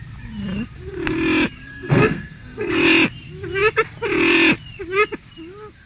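Silver pheasant calling: a run of about eight short calls that bend in pitch, the loudest ones in the middle harsh and hissy.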